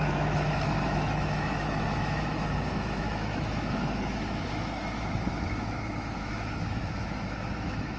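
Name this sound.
combine harvester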